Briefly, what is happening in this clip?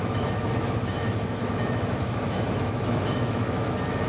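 Diesel freight locomotive under way, heard from inside its cab: a steady engine drone with the rumble of the wheels on the rails.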